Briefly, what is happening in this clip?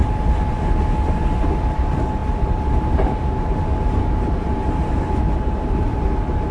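Running sound inside a Hankyu 8000-series electric train car with Toshiba GTO-VVVF control, travelling at a steady speed: a deep rumble of wheels on rail with a steady high tone and a couple of faint clicks.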